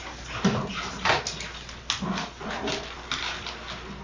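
Irregular knocks and scrapes of a hand tool striking and prying at a plaster self-portrait figure, several sharp knocks a second.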